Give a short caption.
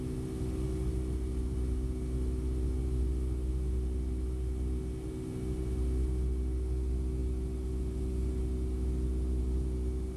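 Boeing 757-200's jet engines at climb power, heard inside the cabin: a steady, loud low rumble with a steady hum above it and a rush of airflow noise. The rumble dips briefly a few times.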